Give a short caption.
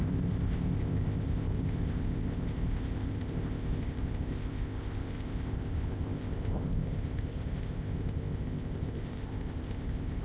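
Pickup truck engine running steadily, heard from inside the cab, over a low rumble of tyres on a wet, rutted dirt road.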